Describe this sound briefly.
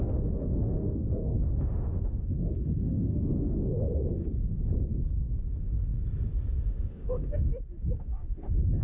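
Wind buffeting a GoPro Hero5 Black's microphone on the slope, a heavy low rumble throughout.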